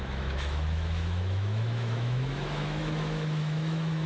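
Engine of a red Toyota 4x4 on oversized mud tyres revving up smoothly over about two seconds and then held at a steady high pitch as it drives through mud, with a rushing noise under it.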